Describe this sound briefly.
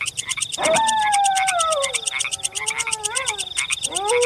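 Wolf howls.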